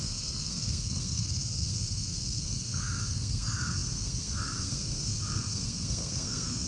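A crow cawing five times in an even series, roughly one caw a second.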